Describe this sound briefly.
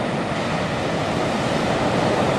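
Heavy ocean surf breaking on a sandy beach.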